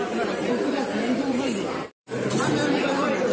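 Overlapping chatter of many voices around a crowded restaurant table, with no single clear speaker. The sound drops out completely for a split second a little past halfway, then the chatter carries on.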